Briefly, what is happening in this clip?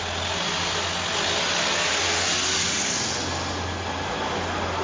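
A car driving up.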